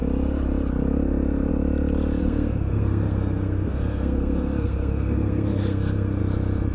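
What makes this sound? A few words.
motorcycle engine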